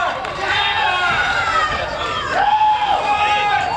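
Indistinct raised voices calling out, with one long, high call about two and a half seconds in.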